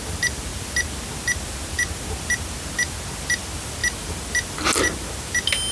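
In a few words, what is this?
insulation tester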